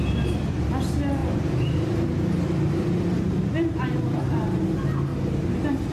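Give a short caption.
Indistinct, muffled speech over a steady low rumble of room or background noise.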